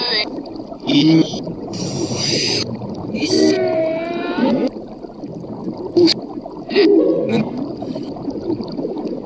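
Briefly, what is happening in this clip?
ITC spirit-box style audio: a rapid stream of short, chopped fragments of reversed, remixed speech, broken up with clicks and bursts of hiss, over a faint steady high whine.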